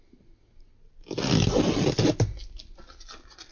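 Strip of red tape peeled off a leather car seat in one pull: a ripping sound lasting about a second, starting about a second in and ending in a sharp snap as the tape comes free, with softer rustling after.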